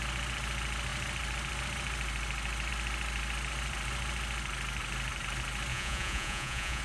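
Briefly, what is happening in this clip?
Mercedes-Benz 190SL four-cylinder engine idling steadily at about 700 rpm on its twin Solex carburetors, with the idle just set.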